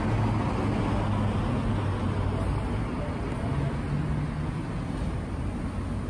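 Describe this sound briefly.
A city bus's engine running as it pulls away from the stop.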